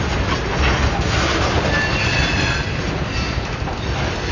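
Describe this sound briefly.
Freight train of loaded open hopper cars rolling past at close range: steady rumble of steel wheels on rail, with repeated clacks as wheels cross rail joints and a few brief high wheel squeals.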